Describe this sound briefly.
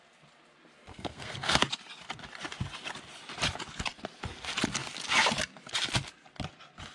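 Foil-wrapped Donruss football card packs being handled and torn open: irregular crinkling and tearing with a few sharp clicks.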